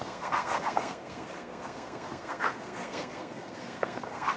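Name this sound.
knife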